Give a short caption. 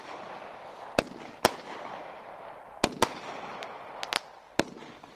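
Saturday Night Special 36-shot consumer fireworks cake firing a volley.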